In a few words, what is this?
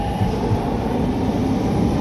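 electric train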